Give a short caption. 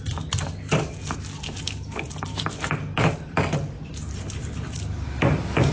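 Stone pestle (ulekan) grinding and pounding chili sambal in a stone mortar (cobek): irregular scraping with sharp stone-on-stone clacks, some louder than others.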